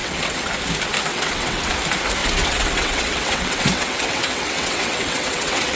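Hail and rain hitting a wooden deck and the surrounding trees in a dense, crackling clatter of many small impacts, growing louder about half a second in as the doorway opens onto the storm.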